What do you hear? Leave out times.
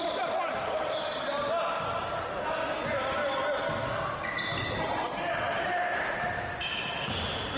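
Indoor basketball game: a ball bouncing on the court and players and onlookers calling out and talking, echoing in a large hall. Short high squeaks and sharp knocks are scattered through it.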